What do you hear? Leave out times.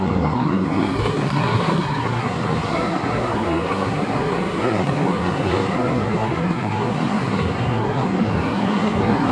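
Busy road traffic: the steady hum of vehicle engines.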